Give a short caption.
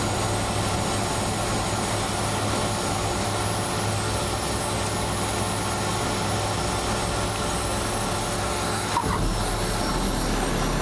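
Turboprop engine and propeller of an Aerocomp 7 homebuilt aircraft running steadily during landing, a high turbine whine over a propeller hum.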